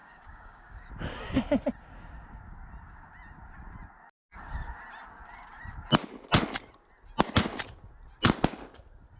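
Shotguns firing five shots in quick succession between about five and a half and eight and a half seconds in, over the steady clamour of a large flock of geese calling. A louder goose call comes about one and a half seconds in.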